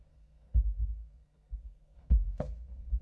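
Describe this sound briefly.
Camera handling noise: irregular low thumps and rumbling bumps on the microphone as the camera is moved about.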